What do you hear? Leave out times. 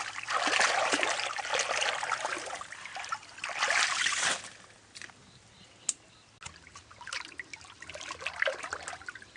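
Shallow muddy water sloshing and trickling as hands grope through it, feeling for fish.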